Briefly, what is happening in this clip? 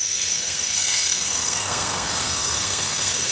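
Intermodal freight cars rolling past close by: a steady rush of steel wheels on rail, with thin high-pitched wheel squeals that come and go over it.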